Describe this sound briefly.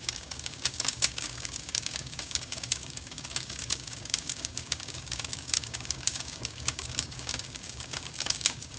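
Burning lump charcoal crackling faintly: many small, irregular sharp pops and ticks over a low steady rumble.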